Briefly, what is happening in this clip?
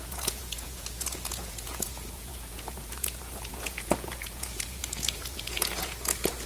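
American Akita puppy licking and chewing peanut butter from a jar held to his mouth.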